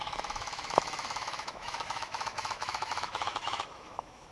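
Airsoft gun firing a long full-auto burst, a fast even rattle of about a dozen shots a second that stops abruptly near the end, with one sharper crack about a second in.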